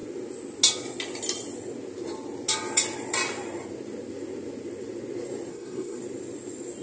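A metal spatula clanging against a steel wok while stir-frying, about six sharp clanks in two quick clusters, about a half and two and a half seconds in. Under it is the steady rushing noise of the wok's burner.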